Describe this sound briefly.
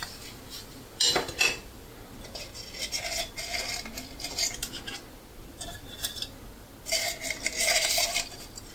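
Water poured from a glass jug into a ceramic teapot.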